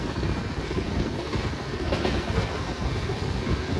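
Passenger train running at speed, heard from on board: a steady rumble of the coach with the clatter of wheels over the track.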